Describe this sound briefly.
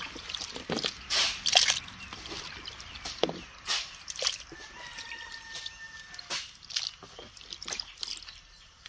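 Diced pumpkin pieces dropped by hand from a plastic bowl into a pot of soup liquid, with irregular splashes and plops.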